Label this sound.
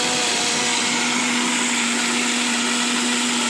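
mixer grinder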